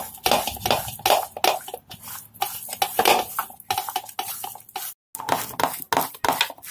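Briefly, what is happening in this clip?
Boiled potato being grated on a fine stainless-steel flat grater: many quick rasping strokes, with a couple of short pauses.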